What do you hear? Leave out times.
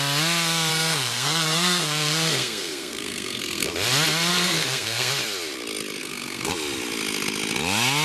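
Stihl two-stroke chainsaw at full throttle cutting into the base of a tree trunk, its engine pitch dipping and recovering as the chain loads up in the wood.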